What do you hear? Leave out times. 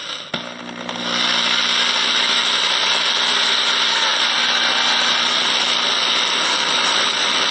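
Electric drill spinning a steel-wool-wrapped rod inside the metal seat of a Graco SG2 airless spray gun to scour out old paint: a steady motor hum with steel wool scrubbing against metal.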